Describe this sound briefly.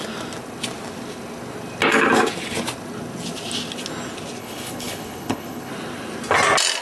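Small-parts handling while fitting a resistor into a printed circuit board: metal tweezers, component leads and the board clinking and tapping on the work surface. It comes as a few short bursts of clatter with small clicks in between.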